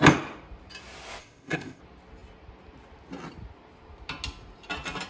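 Metal knocks and clinks from a front disc-brake spindle and backing-plate assembly being handled on a workbench with a cordless impact wrench, the loudest knock just after the start and a quick run of lighter clinks near the end.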